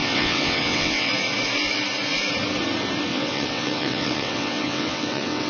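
Horizontal baler's electric motor and hydraulic pump running steadily, a constant mechanical noise with a low hum through it.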